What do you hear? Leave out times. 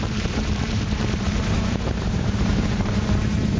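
FPV drone's propellers and motors heard from its on-board camera: a steady hum with wind noise rushing across the microphone.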